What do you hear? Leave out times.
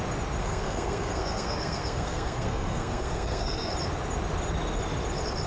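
Insects singing at night: a steady high trill.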